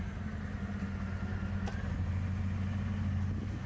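Mercedes-Benz W221 S-Class engine idling with a steady, even low hum.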